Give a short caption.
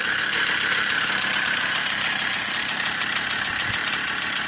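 Puch moped's small two-stroke single-cylinder engine running steadily on its stand, with a fast even beat.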